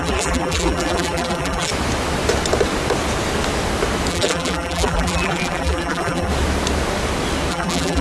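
Irregular small clicks and taps from hands working vinyl decals onto a boat hull, over a steady low hum.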